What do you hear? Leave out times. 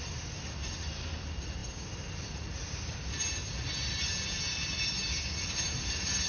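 Freight train cars rolling past: a steady low rumble of wheels on rail with a high-pitched wheel squeal.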